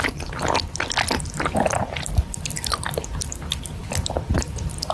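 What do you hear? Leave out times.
Close-miked wet chewing and mouth sounds of spicy flat rice noodles (kwetiau) in thick saucy broth: a steady run of sticky clicks and squelches.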